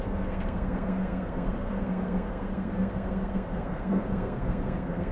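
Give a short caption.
Tram running along street track, heard from inside the driver's cab: a steady low hum over a rolling rumble, with a few faint clicks.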